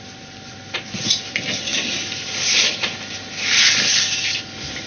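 A sheet of painting paper is slid and turned on the table top: a few light clicks, then two swells of dry rustling scrape, each lasting about a second.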